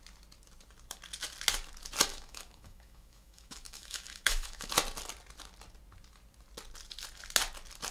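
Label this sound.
card pack wrapper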